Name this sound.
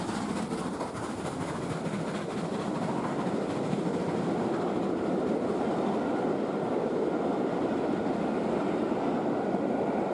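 steam train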